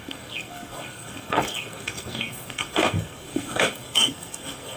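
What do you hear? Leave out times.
Cutlery clinking and scraping on a plate as someone eats, in many short sharp clicks, with chickens clucking in the background.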